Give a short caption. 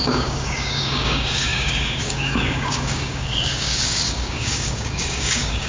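Hand work on outboard water-pump parts: faint light clicks and short rustling, scraping noises.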